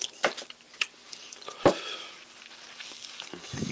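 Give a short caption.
Close-miked chewing and biting of sauce-covered buffalo chicken wings: a steady run of wet mouth clicks and smacks as meat is pulled off the bone.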